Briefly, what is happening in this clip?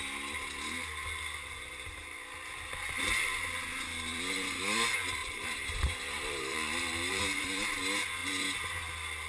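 Kawasaki KX dirt bike's single-cylinder engine revving up and down with the throttle as it is ridden along a wooded trail.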